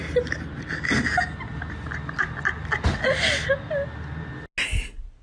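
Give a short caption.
A cat in a plastic cone chewing and smacking on a piece of raw meat, with wet clicks and a person's soft giggles.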